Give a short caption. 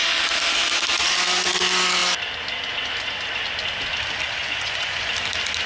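HO scale model freight cars rolling close past, their metal wheels clicking rapidly over the rail joints above a steady rumble.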